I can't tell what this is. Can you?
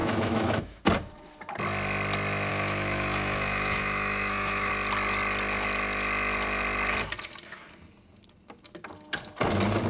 Sound effects > Other mechanisms, engines, machines
coffee machine
CoffeMachine and some coffe from machninecoffe Recorded that sound by myself with Recorder H1 Essential / in office